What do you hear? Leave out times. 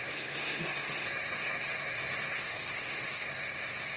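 Steady hiss of compressed air with a low hum underneath from the vibratory bowl feeder and air-fed part track of a Haeger 618Plus hardware insertion press's parts-feed system, running continuously while parts are fed.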